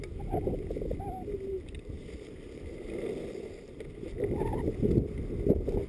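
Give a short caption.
Wind buffeting a body-worn camera's microphone and skis sliding and scraping over groomed snow during a downhill run.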